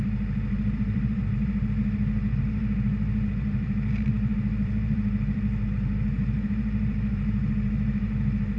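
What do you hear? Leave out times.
Honda CBR600RR's inline-four engine idling steadily, heard through the bike-mounted camera, with no revving.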